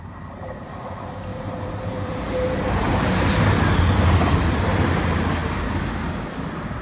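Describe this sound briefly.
CrossCountry Voyager diesel multiple unit passing through the station at speed.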